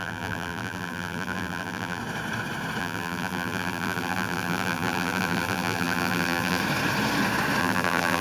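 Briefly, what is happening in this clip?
Tractor engine running steadily under load while driving a front-mounted wheat reaper through standing wheat.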